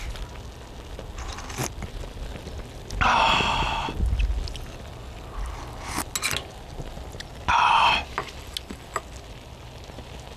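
Hot fish cake broth slurped from a small bowl: two loud slurps, about three seconds in and again about seven and a half seconds in, with a few short clicks in between.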